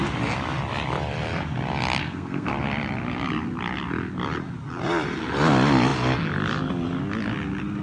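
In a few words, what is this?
dirt bike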